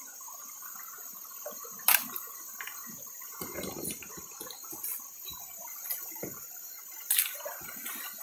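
Shallow creek water splashing around bare feet and a wooden screening box of gravel, with a louder slosh about three and a half seconds in. Two sharp clicks come through, one about one and a half seconds in and one near the end.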